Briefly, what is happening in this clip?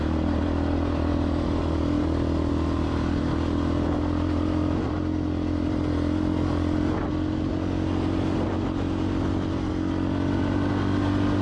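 ATV engine running at a steady, even pitch as the quad rides along.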